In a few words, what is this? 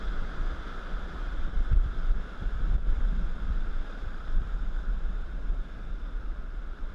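river rapid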